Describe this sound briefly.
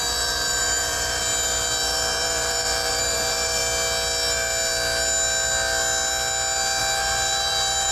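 The hydraulic hoist pump of a Chevrolet C5500 dump truck runs with a steady whine while the dump bed is raised.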